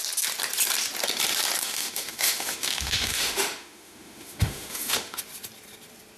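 A Japanese Pokémon booster pack's foil wrapper crinkling and tearing as it is pulled open by hand, for about four seconds. Then it goes quiet, with a couple of soft thumps and light handling of the cards.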